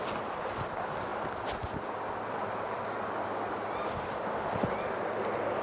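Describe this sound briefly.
Steady rush of a creek running.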